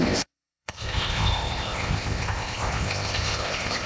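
A short held tone at the very start, cut off, then a faint steady hiss of chicken curry simmering in the pan.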